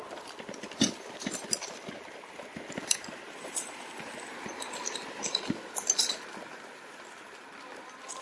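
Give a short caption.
Rad Power Bikes RadMini Step-Thru electric fat-tire bike rolling over bumpy grass, its frame, front rack and basket giving irregular clinks, rattles and knocks as it jolts.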